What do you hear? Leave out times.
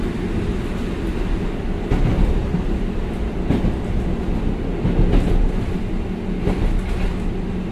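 Onboard running noise of a JR Hokkaido KiHa 183 series diesel railcar as it brakes, heard from the car's vestibule: a steady rumble with a low engine hum.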